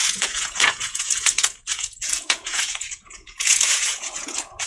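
Plastic packaging crinkling and rustling as a small part is unwrapped by hand: scattered sharp crackles, then a longer rustle near the end.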